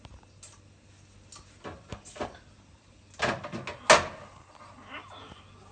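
Scattered clicks and knocks of items being moved and taken from refrigerator shelves, with two louder clatters about three and a half seconds in.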